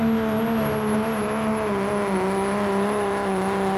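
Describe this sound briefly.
Turbocharged Ford Super Duty diesel pickup at full throttle pulling a weight-transfer sled: a steady, loud engine note with a high turbo whistle above it, the pitch wavering slightly.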